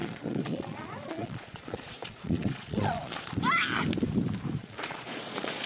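Footsteps scuffing and sliding on dry dirt and loose gravel as a child scrambles down an embankment, in a series of short, uneven bursts.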